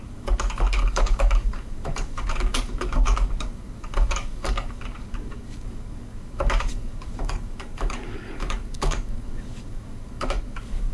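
Typing on a computer keyboard: quiet key clicks in short, irregular runs with brief pauses.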